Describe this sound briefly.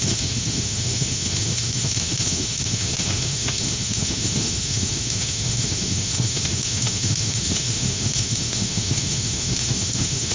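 Damp firewood burning in a fireplace, hissing steadily as moisture in the wood boils off, with scattered sharp crackles and pops.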